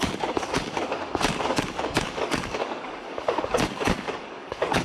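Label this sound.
pistol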